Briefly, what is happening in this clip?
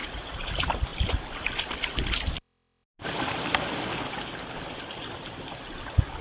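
Steady hiss of rain on pond water with sharp drop ticks, and the splashing of white-tailed deer wading through the shallows, with a few low thumps.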